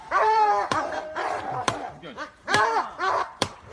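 Dogs barking repeatedly in short runs of pitched barks, with a few sharp clicks in between.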